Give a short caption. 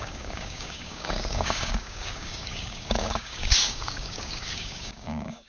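Spring water pouring from a plastic pipe into a bucket and splashing onto the wet ground, under a low rumble.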